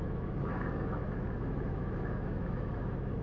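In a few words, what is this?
car interior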